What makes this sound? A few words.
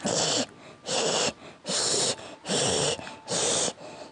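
breathing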